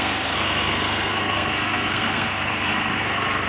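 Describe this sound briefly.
Diesel engine driving an interlocking clay brick making machine, running steadily at an even speed throughout.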